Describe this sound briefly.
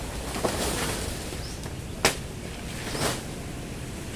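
Sharp, brief cracks and snaps from a banana plant being cut and broken apart, about half a dozen at uneven intervals.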